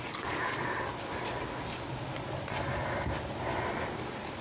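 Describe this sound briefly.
Soft rustling and light pats of hands handling and shaping yeast dough balls on a floured countertop, with a few small clicks.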